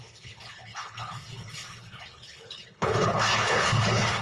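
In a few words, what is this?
tap water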